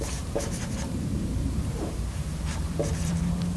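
Dry-erase marker writing on a whiteboard: faint, scattered scratching strokes over a low steady room hum.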